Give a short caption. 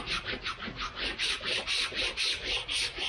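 Squeegee rubbed quickly back and forth over vinyl, pressing it down onto contact cement on a dash pad.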